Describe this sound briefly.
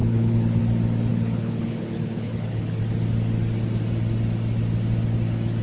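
Small propeller airplane's engine drone heard inside the cabin in cruising flight.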